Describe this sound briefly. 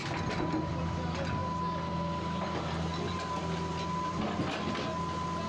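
Tracked excavator's diesel engine running steadily with a high whine, as its bucket breaks down a brick and concrete house. A few sharp crashes of breaking masonry and falling rubble come through.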